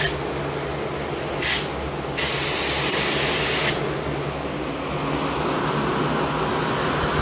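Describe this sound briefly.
Gravity-feed spray gun test-spraying black sealer at about 35 PSI in four hissing bursts.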